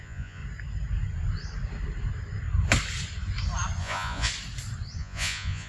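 A few sharp crinkles of a small plastic snack wrapper as a macaque handles and eats from it, over a steady low rumble.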